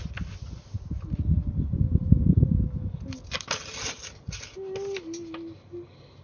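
Sheets of A4 paper rustling and crinkling as they are flipped over and folded by hand, with a few sharper paper snaps about four seconds in.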